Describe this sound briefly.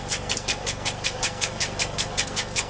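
Hydraulic press running under load.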